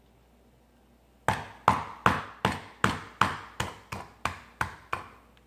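A metal meat mallet whacking quartered shallots on a plastic cutting board: about eleven quick strikes, roughly three a second, starting about one and a half seconds in and getting weaker toward the end.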